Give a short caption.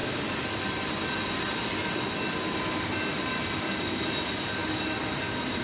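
Flatcars of a rail train loaded with long welded rail rolling past, a steady rumble with metal squealing held on several high pitches.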